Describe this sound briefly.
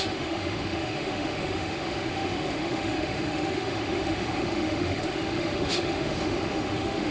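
A steady machine hum, like a running motor or fan, with three faint light ticks spread through it.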